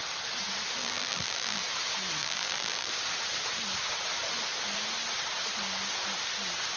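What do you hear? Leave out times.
Tall waterfall pouring over a rock face into a shallow pool: a steady, even rushing hiss. Faint voices of people talking come through under it now and then.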